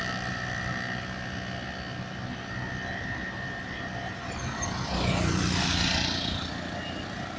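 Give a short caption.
Road traffic passing on a bridge: motor vehicles, among them three-wheeled auto-rickshaws and a truck, go by one after another over a steady traffic hum.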